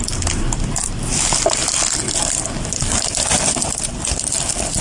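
Plastic-covered diamond painting canvas crinkling as it is handled, with irregular light crackles.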